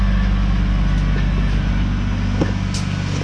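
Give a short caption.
Steady low mechanical hum.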